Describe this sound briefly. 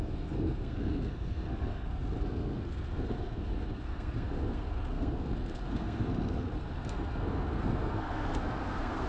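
Wind buffeting the microphone of a bicycle-mounted action camera, with tyre rumble on asphalt, loud and steady throughout.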